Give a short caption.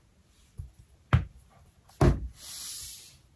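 Hands handling an iPad Pro and its Apple Magic Keyboard case on a wooden desk: a busy run of knocks, taps and rubbing as the keyboard folio is closed over the iPad and hands slide over the closed covers.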